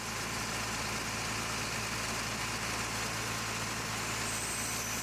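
Truck engine idling steadily with a constant low hum.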